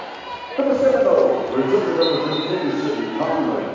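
Indistinct voices and crowd noise in an indoor volleyball arena between points, with a volleyball bounced on the hardwood court.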